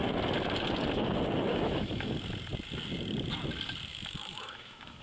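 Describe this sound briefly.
Downhill mountain bike ridden fast over a rough dirt trail: a steady rattle of tyres, chain and frame with many sharp clicks, with the rear hub's freewheel ratchet ticking.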